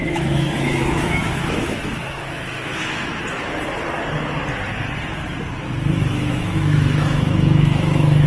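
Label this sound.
motorcycle engine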